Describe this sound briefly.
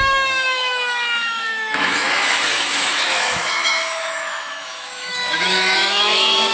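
Power-tool motors working wood: a handheld circular saw's motor whine slowly dropping in pitch.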